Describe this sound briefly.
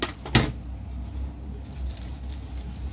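Plastic cling wrap being pulled off its roll and torn.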